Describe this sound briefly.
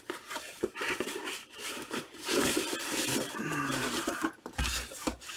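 A cardboard Priority Mail shipping box being opened by hand: repeated crackles, taps and rustling of cardboard.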